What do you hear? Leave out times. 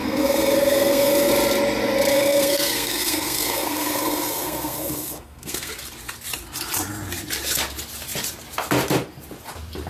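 A bar of stropping compound rubbed against a spinning MDF stropping wheel on a bench grinder: a steady rubbing hiss over the motor's hum.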